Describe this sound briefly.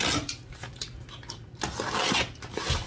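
A cardboard shipping box being opened by hand: a box cutter slitting the tape, the flaps folded back, and a brown-paper-wrapped package lifted out. Irregular scraping, cutting and knocking, with stretches of crinkling paper.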